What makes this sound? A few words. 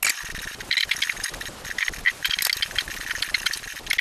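clamp stands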